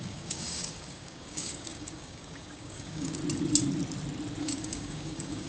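A hand-held bundle of dry grass tinder burning, giving scattered sharp crackles and the rustle of the grass as it is handled. A creek trickles steadily underneath.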